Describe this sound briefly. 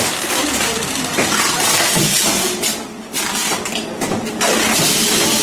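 Vertical form-fill-seal packaging machine for red pepper flakes running: a steady hum under irregular clacks and bursts of hiss from its pneumatic cylinders.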